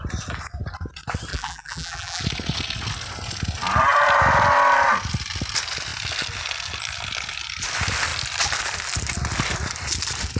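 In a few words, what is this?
cattle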